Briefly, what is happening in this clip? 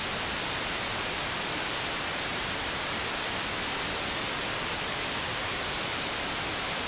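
Loud, steady static hiss from an analog FPV video link's receiver picking up no signal from the quad.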